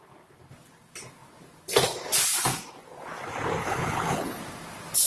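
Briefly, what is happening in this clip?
Pallet adhesive sprayed from an aerosol can onto a screen-printing platen.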